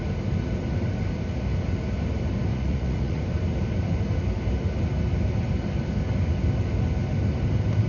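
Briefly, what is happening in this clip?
Cabin noise of a Southwest Airlines Boeing 737 taxiing.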